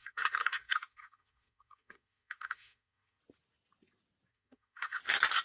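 Metal brushcutter gearbox head and shaft tube clicking and rattling as they are handled and fitted together: a cluster of clicks at the start, a short scrape near the middle, and a louder burst of rattling clicks near the end.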